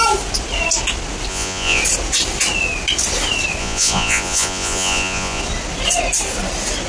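Irregular sharp clicks and sucking pops from eating boiled freshwater snails (ghongha) by hand off a steel plate, as the snails are sucked from their shells. A bird chirps short falling notes repeatedly in the background.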